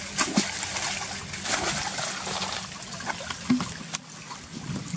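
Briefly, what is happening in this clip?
Macaques splashing and paddling in river water: irregular sloshing with a few sharper splashes.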